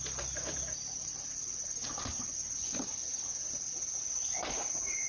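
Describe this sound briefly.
Steady high-pitched chorus of insects, with scattered short knocks and taps as heavy grapefruit are handled and set into a woven bamboo basket; a few of the knocks are louder.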